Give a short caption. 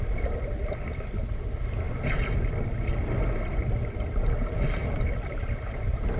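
Underwater ambience picked up by a camera submerged in open sea: a steady low, muffled rumble of water against the housing.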